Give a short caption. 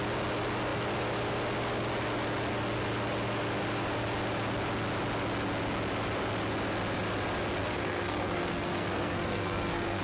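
A small propeller aircraft's engine running steadily under a constant rush of air, heard on board in flight.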